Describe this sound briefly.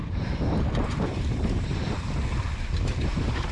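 Wind buffeting the camera microphone of a mountain bike riding fast downhill, a steady low rumble, with frequent clatter and knocks from the tyres and bike over rough trail.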